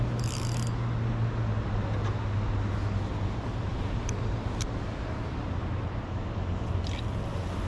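Steady low drone of boat motors running on the river over an even wash of background noise, with a few brief clicks partway through.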